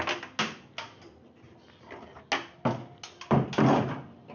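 Hard objects knocking and clattering as they are handled and set down on a wooden workbench: about a dozen sharp knocks, a loud one at the start and a longer clattering run a little before four seconds in.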